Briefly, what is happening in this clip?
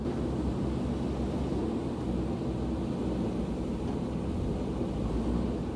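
Diesel engine of a JCB backhoe loader working under load as it digs and pushes earth, its pitch rising and falling with the throttle.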